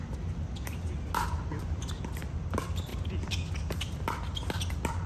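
Pickleball rally: paddles popping the plastic ball back and forth, a sharp hit about every one and a half seconds, quickening near the end, with softer ticks in between over a steady low hum.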